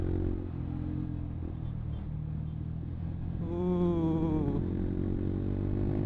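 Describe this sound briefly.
Yamaha Byson motorcycle's single-cylinder four-stroke engine running under way, its pitch shifting with the throttle, over road and wind noise.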